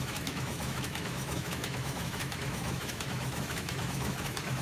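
SX 460E semi-automatic industrial sewing machine running: a steady mechanical hum with faint scattered ticks.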